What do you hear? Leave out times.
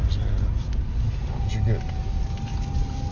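Car engine and road rumble heard from inside the cabin as the car pulls away and drives out onto the road.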